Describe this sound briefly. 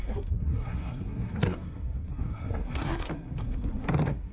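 A vehicle's engine running with a steady low rumble.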